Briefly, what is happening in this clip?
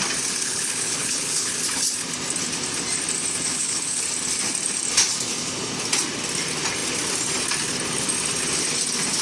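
CNC five-head rebar straightening and stirrup-bending machine running.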